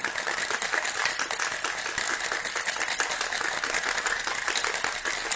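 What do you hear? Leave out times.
Ice cubes rattling inside a stainless-steel cobbler cocktail shaker, shaken hard without pause: a fast, dense, steady clatter of ice against metal as the rum-and-juice cocktail is mixed and chilled.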